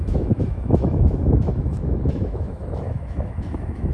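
Wind buffeting the microphone outdoors: an uneven low rumble that swells about a second in.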